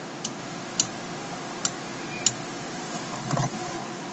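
Four faint, sharp computer keyboard keystrokes, spaced about half a second to a second apart, over a steady low hiss. A softer, duller rustle comes about three and a half seconds in.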